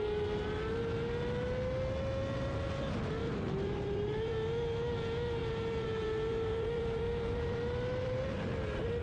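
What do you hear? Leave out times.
Micro sprint car engine heard on board at racing speed. Its pitch climbs steadily along each straight.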